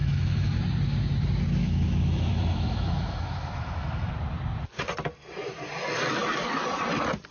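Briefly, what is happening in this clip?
Road traffic passing through falling snow: a steady low rumble of vehicles.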